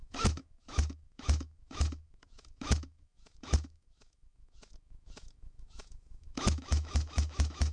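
Airsoft gun shots: single sharp cracks about half a second apart, some fainter than others. From near the end they turn into a fast, even string of about five or six shots a second.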